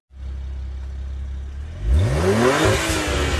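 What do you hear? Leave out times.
The 2008 BMW 135i's twin-turbo straight-six, fitted with catted downpipes, idles with a steady low drone.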